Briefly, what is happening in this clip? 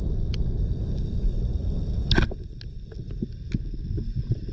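Underwater sound through an action camera's housing.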